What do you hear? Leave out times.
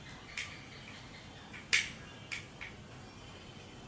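Small screwdriver turning screws out of a home-made PVC airsoft sear box: a handful of sharp, irregular clicks and ticks of metal on screw and plastic.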